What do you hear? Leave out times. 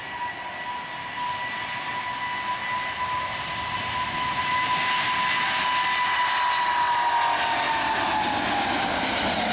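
Boeing 777 jet airliner taking off at full thrust.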